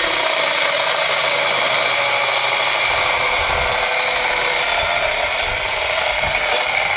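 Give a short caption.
Homemade battery chainsaw, a 12-volt boat-winch DC motor run on 24 volts driving an old McCulloch chainsaw's chain, cutting through a piece of wood.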